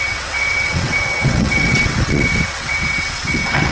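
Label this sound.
excavator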